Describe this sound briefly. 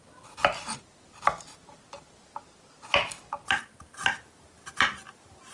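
Kitchen knife slicing garlic cloves and chili peppers on a wooden cutting board.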